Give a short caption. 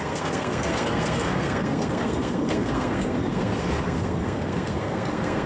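Fishing boat's engine and hydraulic line hauler running, a steady rumble with scattered sharp clicks as the hauler draws in a hooked mackerel line.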